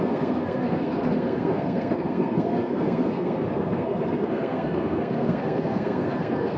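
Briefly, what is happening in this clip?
Airliner jet engines running, a steady rush with a faint high whine, heard inside the passenger cabin as the plane rolls along the ground.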